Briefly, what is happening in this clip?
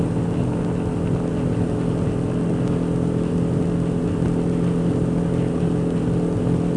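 Patrol boat's engine running steadily, one constant, even drone.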